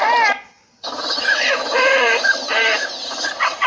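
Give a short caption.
Northern shoveler ducks calling: a dense run of rapid, overlapping nasal calls, repeated notes and short rising-and-falling cries.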